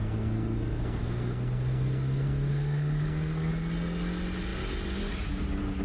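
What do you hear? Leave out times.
Turbocharged 4G63T four-cylinder car engine under hard acceleration.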